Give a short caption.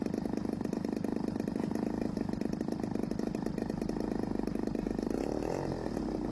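Gasoline engine of a large radio-controlled MiG-3 model running steadily with its propeller turning.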